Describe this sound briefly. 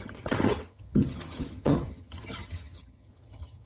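Cardboard keyboard box being handled: a series of sharp knocks and thuds as it is lifted and set down.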